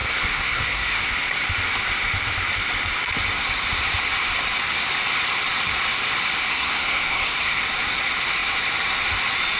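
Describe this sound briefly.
Whitewater of a shallow, rocky creek rapid rushing steadily around a kayak.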